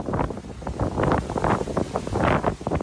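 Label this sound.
wind noise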